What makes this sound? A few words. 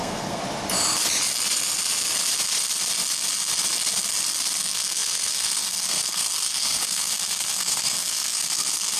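welding arc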